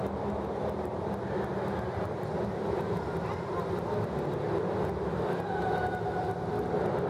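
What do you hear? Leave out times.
Steady rushing noise inside a road tunnel while a group of road bicycles rides through.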